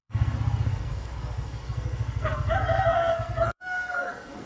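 A rooster crowing, starting about halfway through and cut off suddenly near the end, followed by a short second crow. Under it runs a loud, low, fast throb of a running motor.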